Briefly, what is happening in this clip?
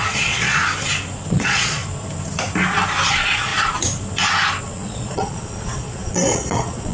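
A metal spoon stirring liquid in a stainless steel pot, swishing, with several sharp knocks against the pot.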